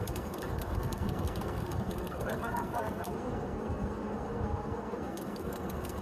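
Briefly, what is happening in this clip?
Truck-mounted borewell drilling rig's engine running steadily.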